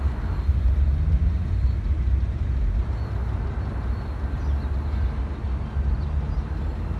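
Uneven low rumble of wind on the microphone, with a Metro Gold Line light-rail train running faintly in the distance as it moves away.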